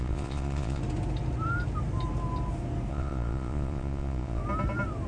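Semi truck's engine and road noise running steadily inside the cab while driving. Faint, brief whistle-like tones rise about one and a half seconds in and rise and fall near the end.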